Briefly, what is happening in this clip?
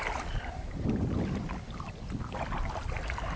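Double-bladed kayak paddle dipping and pulling through the water, stroke after stroke, each a swell of splashing and dripping off the blades.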